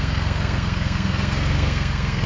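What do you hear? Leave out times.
Ford AU Falcon's engine idling steadily.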